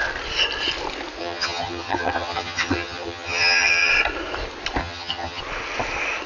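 Hand-eating sounds: scattered soft clicks and smacks from chewing, and fingers mixing rice and curry on a banana leaf. A brief high-pitched sound comes about halfway through.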